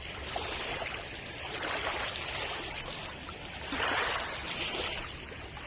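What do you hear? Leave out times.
Sea surf.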